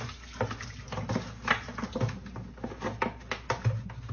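Plastic milk jug, softened with hot water, being rolled up by hand: the plastic crinkles and crackles in many irregular small snaps, with water splashing.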